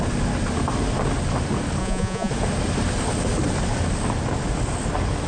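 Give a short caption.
Car rolling slowly over a rough dirt forest road, heard from inside the cabin.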